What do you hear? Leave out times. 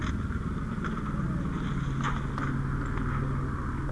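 Fire apparatus engine running as a steady low drone, with scattered short clanks and scrapes of ladder and gear being handled.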